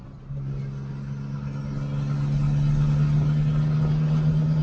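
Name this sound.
truck engine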